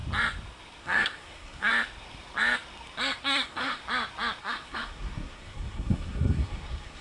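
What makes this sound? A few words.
duck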